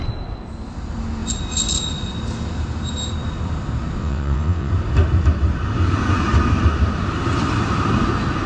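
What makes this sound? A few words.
tram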